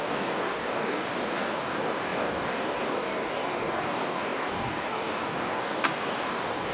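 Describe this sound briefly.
Steady rush of flowing river water.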